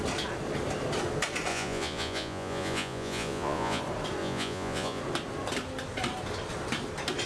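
Metal ladle clanking and scraping against a steel wok in quick, irregular strokes while stir-frying, over a steady hiss of frying.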